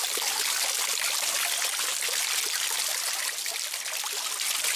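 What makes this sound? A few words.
water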